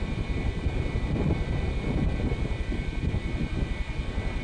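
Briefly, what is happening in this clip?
Steady engine rumble mixed with wind noise, heard from inside a moving vehicle.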